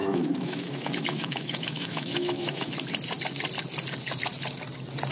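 Water spraying from a garden hose and splashing onto a concrete floor as a Rottweiler drinks from the jet, with many quick irregular splashes and laps.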